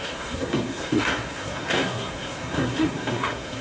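A lull in a meeting room: a few scattered small clicks and rustles, the sharpest about two seconds in.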